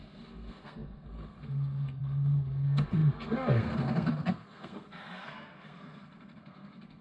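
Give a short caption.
Peel ply being pried up and torn off a freshly cured epoxy repair on a fibreglass hull: irregular scraping and tearing noises with sharp snaps.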